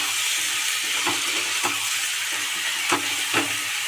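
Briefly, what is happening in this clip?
Marinated chicken sizzling in hot ghee in a kadhai while a steel spatula stirs it, scraping and tapping against the pan now and then.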